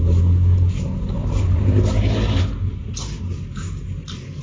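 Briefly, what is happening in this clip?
Close-up chewing and crunching of crisp unripe green mango dipped in shrimp paste.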